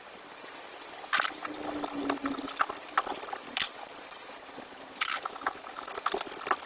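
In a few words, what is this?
metal file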